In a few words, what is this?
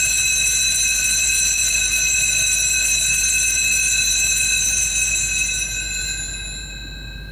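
bell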